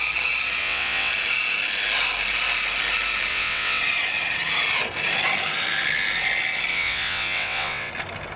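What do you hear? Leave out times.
Small corded angle grinder with an abrasive disc running against rusty steel on a car's underbody, grinding off surface rust.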